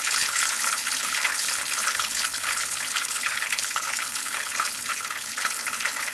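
Hot oil from deep-frying breaded pork cutlets sizzling and crackling steadily, a dense fine spatter of pops.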